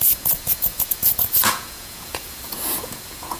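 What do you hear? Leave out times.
A quick run of crisp clicks and rustles close to the phone's microphone from fingers moving right at it.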